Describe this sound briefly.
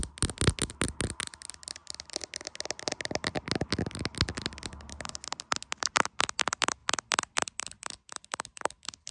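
Long nails tapping fast on an iPhone's camera lenses and clear plastic case.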